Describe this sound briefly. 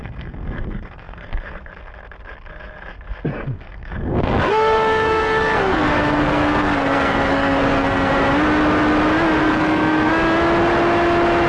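Electric brushless motor (stock 2205 2350kv) and propeller of a small FPV flying wing, heard from its onboard camera.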